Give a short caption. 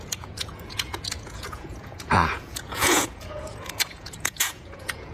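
Noodles being eaten: a steady run of wet chewing and mouth clicks.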